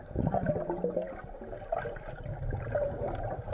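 Sound picked up underwater in a swimming pool: gurgling and bubbling water with muffled, wavering voice-like tones from the swimmers.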